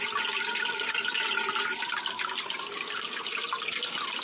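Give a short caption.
Aquaponics return water running from a PVC pipe elbow into the fish tank, a steady stream splashing and gurgling on the water surface.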